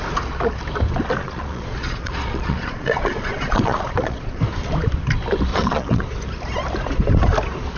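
Sea water splashing and sloshing against the side of a boat over a steady low rumble, with scattered irregular knocks and clicks as a jigging reel is cranked to bring a hooked fish up beside the hull.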